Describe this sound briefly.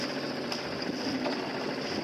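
Small boat motor running steadily.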